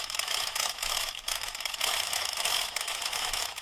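The two plastic turbine wheels of a Polaris Atlas XT suction pool cleaner, spun by hand out of the water, giving a steady, rapid clatter of fine ratcheting clicks.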